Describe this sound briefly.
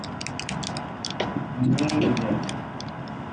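Dry-erase marker writing on a whiteboard: a quick, irregular run of sharp ticks and short squeaks as the tip strikes and drags across the board.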